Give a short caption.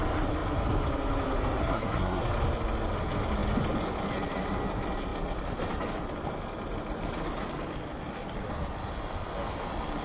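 Electric motor of a Talaria Sting R electric dirt bike whining under way, with heavy wind and road noise.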